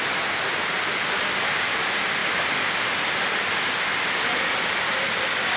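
Waterfall with several streams falling down rock ledges into a plunge pool: a steady, even rush of water.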